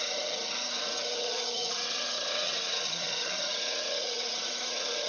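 Slow-speed bench grinder with a CBN wheel running while a spindle gouge's marker-blackened tip is ground on it: a steady motor hum under an even grinding hiss.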